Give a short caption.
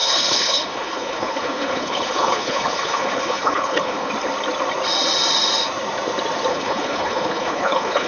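Scuba breathing recorded underwater.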